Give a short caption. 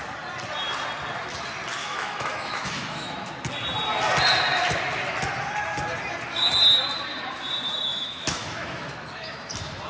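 Indoor volleyball game in an echoing gym: players' indistinct voices and calls, with the ball bouncing and being struck now and then.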